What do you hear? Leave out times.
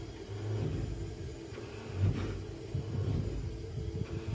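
Cab sounds of the 1920 Haine-Saint-Pierre steam locomotive.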